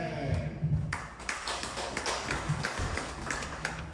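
Scattered hand clapping from a few people, irregular claps several a second, starting about a second in, after the tail of a spoken word.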